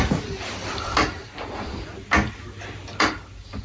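Jazzy power wheelchair giving four faint, sharp clicks about a second apart as it starts and stops in a tight turn, over a quiet room.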